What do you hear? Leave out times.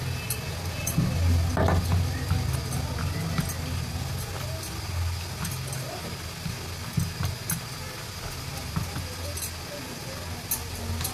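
Wooden rolling pin rolling paratha dough on a table.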